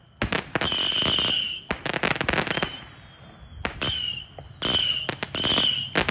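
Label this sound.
firework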